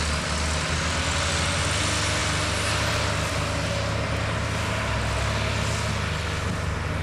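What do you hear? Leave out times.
Diesel engine of a large articulated four-wheel-drive tractor running steadily, hitched to a reversible plough.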